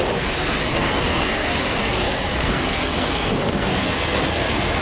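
Steady jet aircraft noise on an airport apron: an even, unbroken rumble and hiss that holds at the same level throughout.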